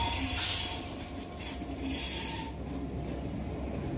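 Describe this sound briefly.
A Class 67 diesel-electric locomotive hauling a passenger train approaches and passes: the diesel engine drone grows, with high-pitched wheel squeal on the rails.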